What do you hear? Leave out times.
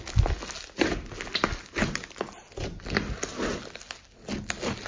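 Hands squeezing, pressing and stretching a large mass of glossy slime full of foam beads: a dense run of small sticky clicks and crackles from the beads and slime, coming in bouts with short pauses between them.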